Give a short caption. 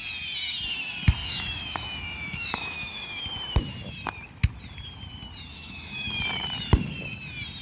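Fireworks display: many whistling fireworks going off together, each whistle falling in pitch.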